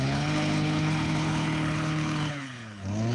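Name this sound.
brush cutter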